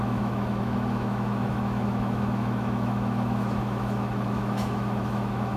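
Steady low hum of an overhead projector's cooling fan and lamp, with two constant low tones under a faint hiss. A faint brief scratch of a marker writing on the transparency comes about four and a half seconds in.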